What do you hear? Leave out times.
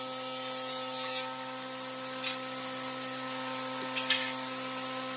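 Cordless drill driving screws into pine boards: a steady motor whir.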